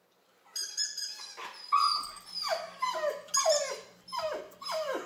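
Siberian husky whining and yowling: a run of short cries, each falling in pitch, starting about half a second in and repeating quickly, as the dog begs for a squeaky toy.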